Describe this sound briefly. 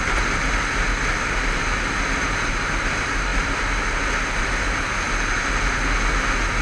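Wind rushing over the microphone of a motorcycle-mounted camera.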